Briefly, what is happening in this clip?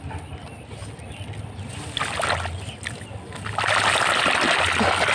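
A hand sloshing in shallow muddy water.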